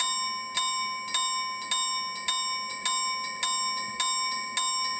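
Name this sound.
level crossing bell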